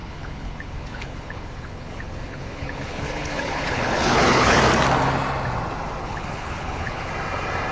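Two vehicles passing by on the road, the first swelling and fading about three and a half to five and a half seconds in, the second building near the end, over a steady low rumble.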